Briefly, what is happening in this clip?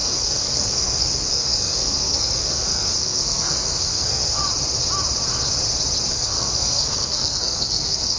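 Chorus of large brown cicadas (aburazemi) buzzing in one loud, steady, high-pitched drone that never lets up.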